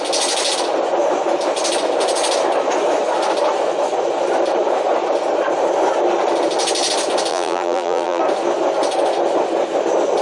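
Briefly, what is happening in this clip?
Steady running noise inside the cab of an ADL class diesel multiple unit moving along the line.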